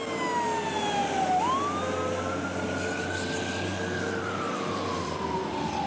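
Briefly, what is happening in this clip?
Fire apparatus sirens.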